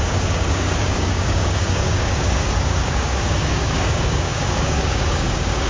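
Inside the cab of a Freightliner Columbia semi truck cruising steadily at highway speed: its Detroit Diesel 12.7-litre inline-six, tuned to 500 hp, runs with an even low drone at about 1,600 rpm, under steady road and wind noise.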